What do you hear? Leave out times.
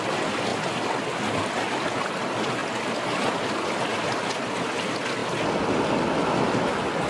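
Shallow stream rushing over rocks: a steady, even rush of water, its tone shifting slightly a couple of times.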